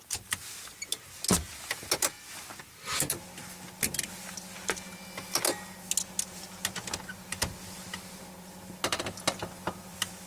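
Cockpit switches on a Beechcraft King Air C90 panel being clicked one after another, about a dozen sharp clicks spread unevenly. About two and a half seconds in, a steady low hum comes on and stays, as the aircraft's electrical equipment powers up before engine start.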